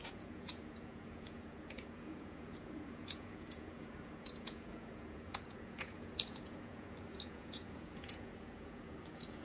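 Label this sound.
clicks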